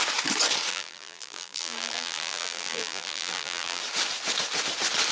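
Rustling and crinkling of packaging being handled as a box is opened, with many small clicks and scrapes and a brief lull about a second in.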